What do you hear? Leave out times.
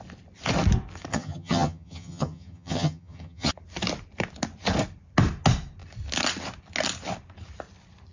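Slime being pressed and squeezed by hand, giving off a string of sharp crackling pops.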